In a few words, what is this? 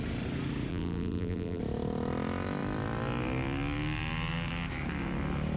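vehicle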